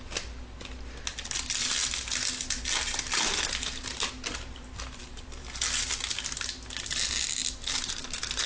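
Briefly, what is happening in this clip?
Foil wrappers of Topps Chrome Jumbo card packs crinkling and tearing as they are ripped open by hand. The crackling is irregular.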